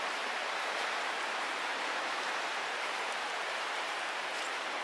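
Steady rush of a creek in flood, its fast, high water running hard over its bed.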